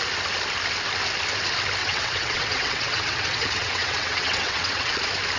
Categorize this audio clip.
Soundscapes > Nature